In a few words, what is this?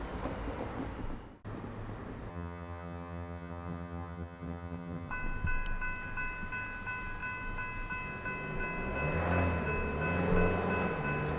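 crossing bell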